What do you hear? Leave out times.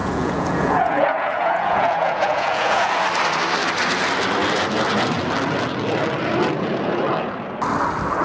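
Jet engines of Blue Angels F/A-18 Hornets flying past, a loud continuous noise whose pitch sweeps up and down as the jets pass.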